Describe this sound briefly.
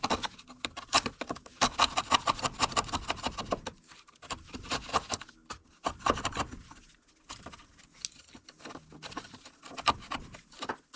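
Chisel cutting out a groove in a wooden board.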